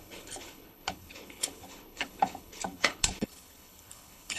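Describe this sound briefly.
Scattered kitchen clatter.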